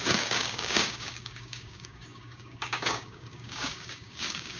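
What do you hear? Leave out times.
Clear plastic wrap and bubble wrap being pulled off and bunched up by hand: irregular crinkling and crumpling rustles that come and go, with a faint steady low hum underneath.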